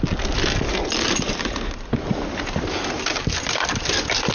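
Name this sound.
metal clinking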